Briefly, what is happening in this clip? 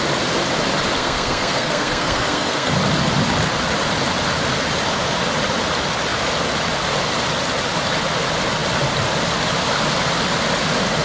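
Mountain stream running steadily: an even, unbroken rush of flowing water.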